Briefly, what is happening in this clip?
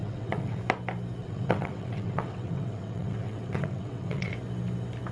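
Gloved hands opening a cardboard Pringles can: scattered clicks and crinkles as the lid and seal are pulled off.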